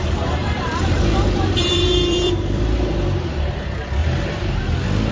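Busy street traffic: engines of motor tricycles and other vehicles running in slow traffic. A short horn toot lasting under a second sounds about one and a half seconds in.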